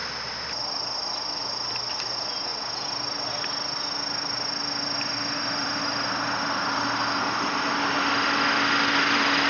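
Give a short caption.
Highway traffic.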